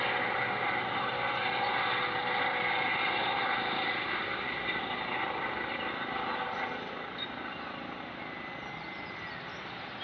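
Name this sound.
helicopter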